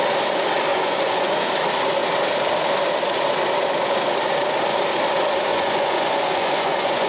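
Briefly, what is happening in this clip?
Turbine Toucan's turboprop engine running steadily, a loud even whine with thin high-pitched tones that hold constant.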